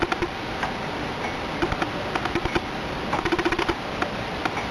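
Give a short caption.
A tabby cat lapping water from a ceramic mug.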